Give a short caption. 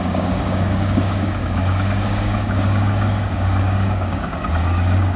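Heavy diesel engine of earthmoving equipment running close by with a strong low drone.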